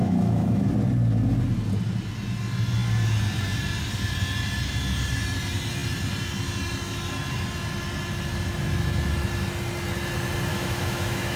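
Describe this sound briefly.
Ford Coyote 5.0 DOHC V8, swapped into an older Ford pickup, idling steadily.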